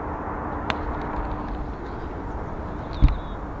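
A single sharp click of an eight iron striking a golf ball about a second in, over steady outdoor background noise, with a dull low thump just after three seconds in.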